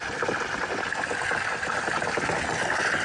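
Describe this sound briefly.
Marbles and wooden balls clattering and clicking in quick succession as they roll down a water-filled marble run, with water rushing through the tracks. After two abrupt breaks the rapid clicking thins out and a steady rush of flowing water takes over.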